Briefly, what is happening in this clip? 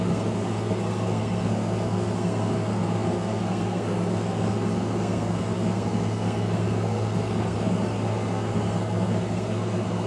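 Steady low hum with a faint hiss and no distinct events: background room noise.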